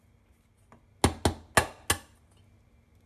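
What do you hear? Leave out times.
An egg being beaten in a stainless steel bowl.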